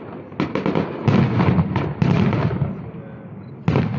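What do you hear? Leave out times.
Aerial firework shells bursting in quick succession.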